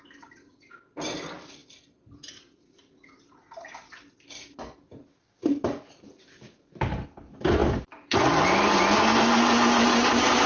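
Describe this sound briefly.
Electric mixer grinder with a stainless steel jar grinding rice into batter.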